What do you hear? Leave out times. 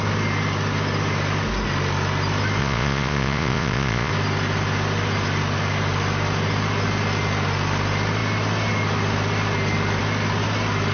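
Tractor diesel engine running steadily while pulling a spring-tine cultivator through dry soil, heard close up from the driver's seat.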